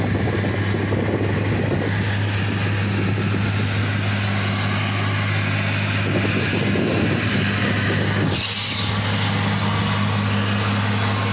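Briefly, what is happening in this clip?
Heavy truck engine running in a steady low drone, mixed with road and wind noise from traffic on the move.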